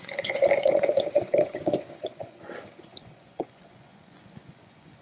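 Carbonated kombucha poured from a can into a glass mason jar, the liquid splashing for about two seconds, then faint fizzing with scattered small pops of bubbles dying away.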